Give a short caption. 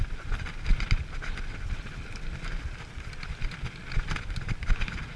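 Giant mountain bike ridden down a dirt forest trail. The tyres rumble steadily over the ground, with frequent sharp, irregular clicks and rattles from the bike as it goes over bumps.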